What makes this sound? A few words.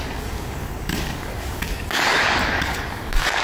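fireworks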